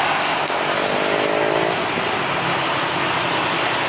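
A road vehicle's engine passes briefly, its pitch rising slightly, about half a second to two seconds in, over a steady rushing background. Two sharp clicks come near the start, and faint bird chirps come later.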